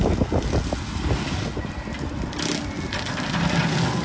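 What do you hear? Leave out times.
Bobcat skid steer running under load while its Vail X Series brush cutter chews through brush and saplings.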